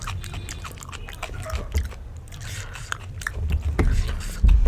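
Close-up eating sounds: a person biting and chewing food, with many short wet mouth clicks. A loud low thump comes near the end.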